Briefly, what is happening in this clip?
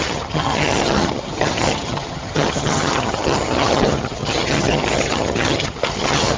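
Lightweight tent fabric and a plastic-like groundsheet rustling and crinkling as they are unfolded and spread out by hand, with frequent small crackles.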